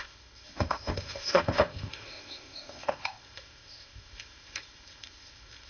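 Bare aluminium two-stroke engine block with its plastic fuel tank turned over by hand and set down on a workbench: a cluster of clattering knocks about half a second in, lasting about a second and a half, then a sharp click and a few light clicks.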